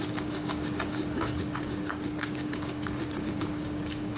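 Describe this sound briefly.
Close-miked biting and chewing of crunchy raw food, with repeated sharp crunches scattered through, over a steady low hum.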